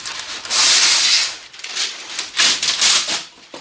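A sheet of parchment paper being pulled off its roll and torn from the box, crinkling and rustling in two loud bursts: one about a second in, lasting nearly a second, and a shorter one past the middle.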